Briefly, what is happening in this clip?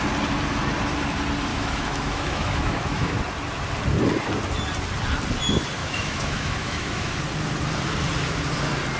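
A cargo boat's engine running steadily over the rush of water.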